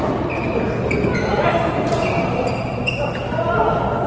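Badminton rally in a large echoing hall: sharp clicks of rackets hitting the shuttlecock, the loudest about three seconds in, and short squeaks of court shoes on the floor, over background voices.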